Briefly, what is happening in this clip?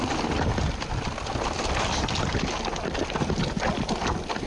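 Electric mountain bike (Trek Powerfly FS 9) riding over a loose rocky trail: its tyres crunch over stones and the bike clatters with many small knocks, over a steady low rumble.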